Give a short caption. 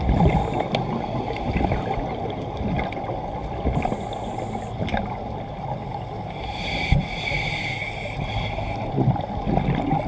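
Muffled underwater sound through a camera housing on a scuba dive: a steady low rumble, with a few gurgling bursts of exhaled regulator bubbles.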